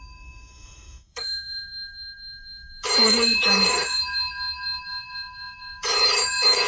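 Bell of a 1960s rotary-dial telephone ringing in a double-ring pattern: two short rings close together, then another pair about three seconds later, the bell's tone hanging on between them. A single brief tap of the bell comes about a second in.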